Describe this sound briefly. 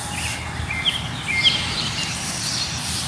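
Outdoor ambience of small birds chirping, with short falling chirps scattered throughout, over a low steady background rumble.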